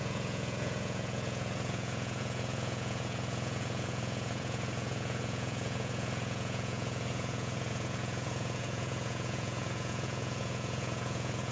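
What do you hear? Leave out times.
Small single-cylinder petrol engine running steadily, driving a winch through a belt, gearbox and chain while the drum winds in steel cable.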